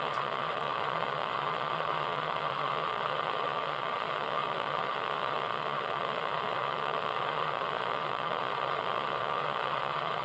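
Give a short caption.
Steady mechanical hum and hiss with a faint constant high tone.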